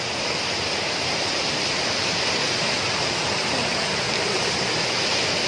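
Mountain stream and waterfall rushing over rocks: a steady, even sound of fast-flowing white water.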